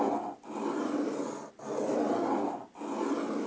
recording made while making drawing number 16 pen on paper